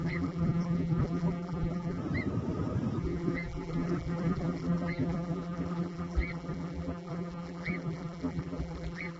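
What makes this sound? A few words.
bird chick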